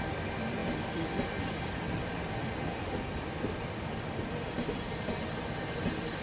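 Trenitalia double-deck passenger coaches rolling past on the rails, a steady, even wheel-and-rail running noise with small irregular knocks.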